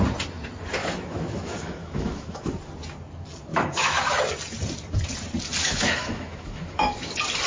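Scattered knocks and rustles of handling, then a sharp knock about seven seconds in and water pouring steadily from a plastic jug into a bowl.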